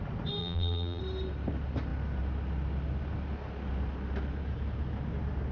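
A steady low motor hum that starts abruptly under half a second in, with a short high tone just before it and a couple of faint clicks.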